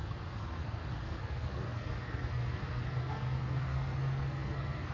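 Dubai Metro train running, heard from inside the carriage: a steady rumble with a low hum that grows louder about three seconds in.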